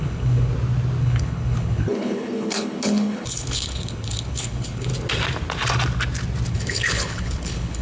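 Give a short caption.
Sequins shaken out of small plastic jars onto slime in a plastic tray: a scatter of light, irregular clicks and rattles.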